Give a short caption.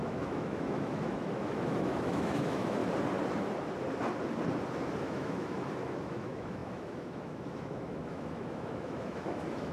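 Steady rush of wind and churning sea water, with wind buffeting the microphone; the level swells and eases slowly.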